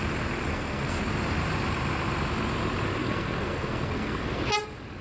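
Diesel engine of a Mercedes-Benz coach running as it pulls out past, over steady terminal noise. About four and a half seconds in comes a short, sharp horn blast, and right after it the sound drops abruptly.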